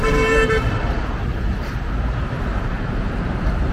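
A vehicle horn gives one short toot, under a second long, at the start. Steady street traffic rumble runs underneath.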